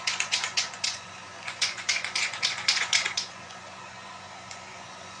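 Aerosol spray-paint can being shaken hard, its mixing ball rattling in quick clicks, about six or seven a second. There are two bouts of shaking. The second starts about one and a half seconds in and stops just short of four seconds.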